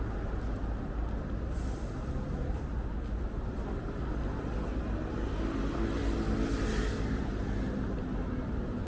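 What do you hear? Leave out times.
Busy city street ambience.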